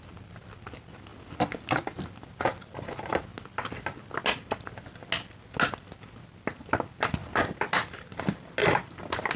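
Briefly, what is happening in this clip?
Close-up chewing and biting of grilled chicken: quiet, irregular crunches and wet clicks.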